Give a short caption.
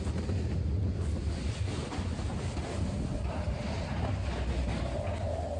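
Matterhorn Bobsleds coaster car running along its tubular steel track, a loud continuous rumble.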